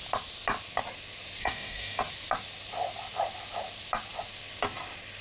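Chopped onions frying with a faint sizzle in a stainless steel pan, broken by about eight sharp, irregularly spaced knocks of a cooking utensil.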